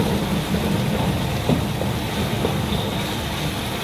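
Steady whooshing noise of a kitchen smoke-extractor blower running, mixed with the sizzle of chili paste frying in a wok and a few light scrapes of a wooden spatula.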